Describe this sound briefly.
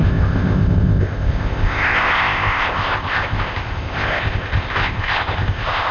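Wind buffeting the microphone of a skier's camera on a downhill run, a steady low rumble.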